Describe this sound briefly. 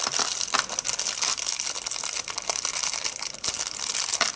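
Thin clear plastic parts bag crinkling and crackling steadily as fingers handle it and pull it open.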